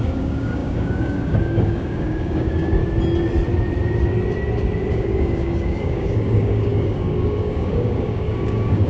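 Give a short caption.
Tokyu 8500 series electric train heard from inside the front car.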